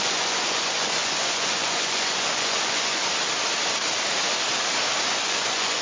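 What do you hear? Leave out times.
Swollen mountain stream rushing over boulders in white water, a steady hiss of water.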